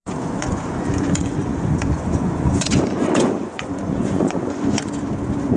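Field hockey stick striking a hard ball on artificial turf: several sharp cracks spaced irregularly over a steady faint hum and open-air background noise.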